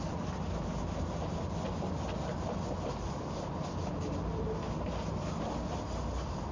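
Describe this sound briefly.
Handheld whiteboard eraser rubbed over a whiteboard in quick repeated strokes, wiping off the writing.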